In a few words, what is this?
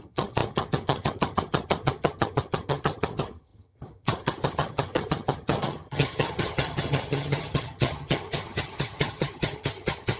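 hammer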